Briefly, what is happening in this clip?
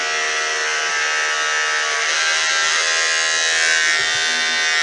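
Corded electric hair clippers running with a steady buzz while cutting hair.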